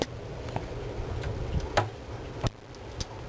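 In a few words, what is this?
clicks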